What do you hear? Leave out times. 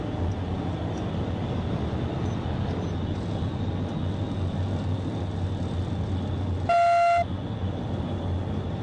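Police patrol car accelerating hard up to highway speed, heard from the cabin.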